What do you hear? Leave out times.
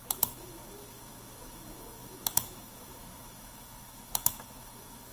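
Computer mouse button clicking.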